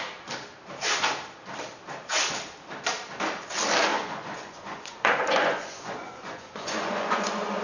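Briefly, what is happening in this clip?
Paper sheets being handled and trimmed with scissors, and adhesive tape pulled off its roll and torn into strips: a quick, irregular run of short rasping strokes, some longer.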